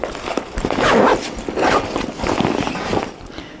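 Zipper on a recycled-plastic fabric backpack being pulled in a few short rasping strokes, with the bag's material rustling and a few small clicks, fading near the end.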